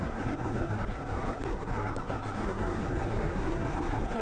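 Motorcycle engine running steadily while riding at speed, over a heavy low rush of wind noise. Two brief faint clicks come about half a second apart near the middle.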